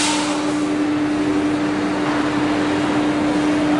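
Steady machine hum: one constant tone with a few fainter steady tones under it, over an even hiss.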